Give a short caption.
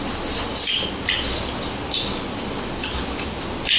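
Close-miked eating sounds: chewing and lip-smacking on chicken and rice eaten by hand, with fingers scraping and tapping on a stainless steel plate, in many short irregular clicks.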